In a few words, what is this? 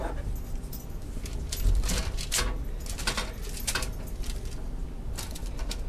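kitchen utensil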